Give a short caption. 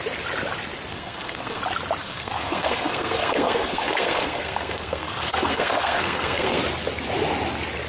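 Small waves lapping and sloshing faintly against shoreline rocks in irregular swells.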